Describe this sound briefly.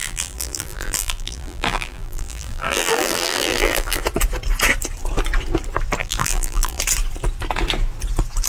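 Close-up eating sounds of a large red prawn.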